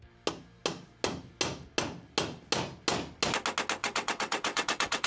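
Hammer blows driving a needle-roller bearing into a motorcycle's swinging arm: about eight sharp, evenly spaced strikes, then a fast, even run of lighter taps at about eight a second until the bearing is seated against the other bearing.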